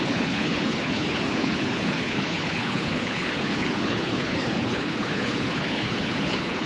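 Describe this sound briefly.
Steady rush of ocean surf breaking on a beach, mixed with wind on the microphone.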